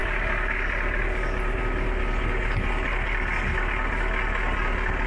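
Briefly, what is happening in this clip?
Tour coach engine and road noise, a low uneven rumble as heard from inside the moving coach.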